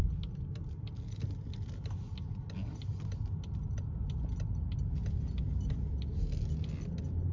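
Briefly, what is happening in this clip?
Car cabin road noise while driving on a wet road: a steady low rumble of tyres and engine.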